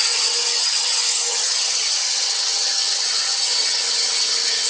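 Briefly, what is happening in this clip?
An Esky Honey Bee King V3 RC helicopter's electric motors and spinning rotor blades give a steady high-pitched whine.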